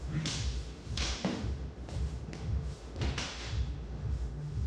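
Training swords clacking together in a sword-and-dagger bout: a handful of sharp, irregularly spaced knocks as the blades meet.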